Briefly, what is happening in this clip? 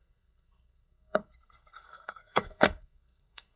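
A few light knocks and taps as a paint-covered tile is set down and shifted on the turntable.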